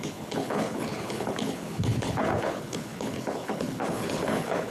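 Black pen writing: scratchy strokes and small taps of the pen tip on the writing surface, with two brief high squeaks, about a second in and near the end.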